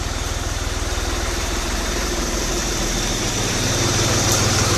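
New Holland 3630 tractor's three-cylinder diesel engine running at a steady low speed, growing louder over the last couple of seconds.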